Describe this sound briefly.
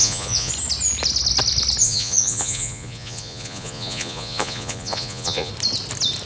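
Songbirds singing.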